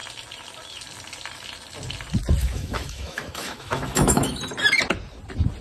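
Irregular knocks and scuffs of a hand on a wooden board, then footsteps on a concrete floor, starting about two seconds in. A short high-pitched chirp comes near five seconds.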